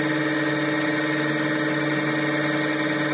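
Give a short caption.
Small electric pump of a facial machine, which drives the handpiece on a red hose.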